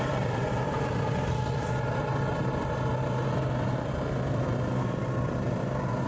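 Kubota DC70 Pro combine harvester's diesel engine running steadily at a loud, even level with a constant low hum as the machine drives along.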